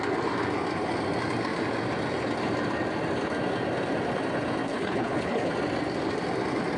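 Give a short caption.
Water cavitating as it is forced through a DN100 (4-inch) orifice plate in a steel test pipeline.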